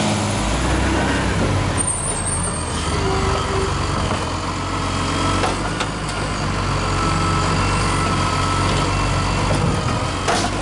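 Side-loader garbage truck's diesel engine running while its automated arm lifts a wheelie bin, tips it into the hopper and lowers it back down, with sharp knocks from the bin and arm, one about midway and one near the end.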